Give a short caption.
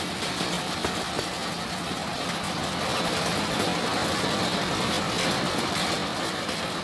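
Diesel-driven organic fertilizer grinding mill running steadily, a loud, dense mechanical din of engine and grinder together.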